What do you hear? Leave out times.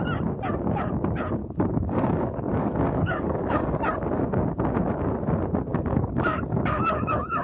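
Beagles barking and baying while trailing a rabbit's scent.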